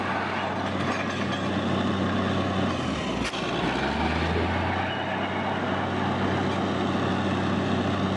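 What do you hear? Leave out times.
Truck-mounted borewell drilling rig running steadily as it bores: a loud, constant engine drone under a dense hiss and rattle, with rock cuttings being blown out around the drill pipe.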